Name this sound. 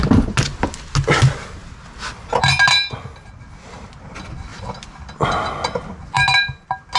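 spare tire winch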